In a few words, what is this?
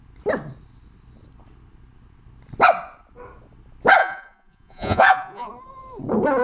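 dog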